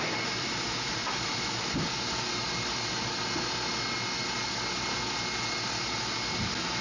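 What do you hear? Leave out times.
KitchenAid stand mixer motor running steadily at raised speed, driving a pasta roller attachment as a sheet of pasta dough feeds through; a steady whine over a constant whir.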